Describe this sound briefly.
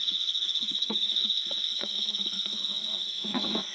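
A steady, high-pitched drone of forest insects runs throughout.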